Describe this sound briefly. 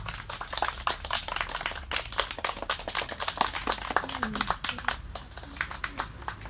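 A group of children clapping their hands, many uneven, unsynchronised claps. A child's voice is heard briefly a couple of times.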